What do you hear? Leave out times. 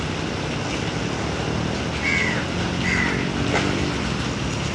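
A steady low mechanical hum.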